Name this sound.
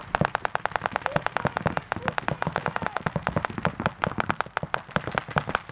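paintball marker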